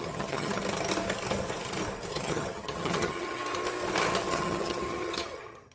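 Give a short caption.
Electric hand mixer running steadily, its beaters whisking sugar and melted butter in a glass bowl, with scattered clicks.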